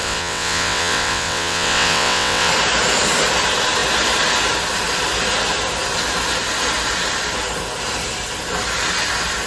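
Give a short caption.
Gas torch flame hissing steadily as it heats a rust-seized torsion bar key.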